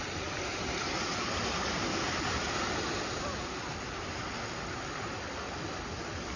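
Ocean surf washing onto the beach: a steady rush that swells slightly one and a half to two and a half seconds in.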